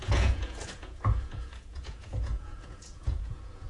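Knocks and clunks of hands working on a mobility scooter's motor and battery. The loudest knock comes about a third of a second in, a smaller one just after a second, and softer ones follow.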